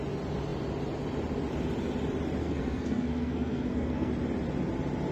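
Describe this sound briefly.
An engine running steadily with a low, even hum.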